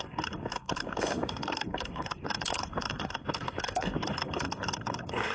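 A horse's hooves beating in a quick, continuous run of knocks, with a hissing rush rising near the end.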